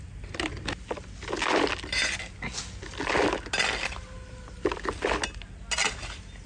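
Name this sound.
clinking objects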